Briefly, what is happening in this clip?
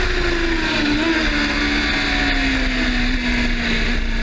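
Racing sidecar outfit's engine heard on board at race speed, revving hard. Its pitch climbs and drops several times as it accelerates out of corners and backs off for braking.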